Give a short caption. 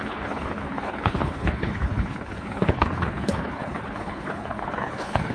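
Fireworks display.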